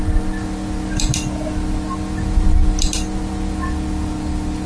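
Computer mouse button clicking twice, each a quick press-and-release pair, as beads are painted in one by one. Low dull thuds come near the start and just before the second click, over a steady low hum.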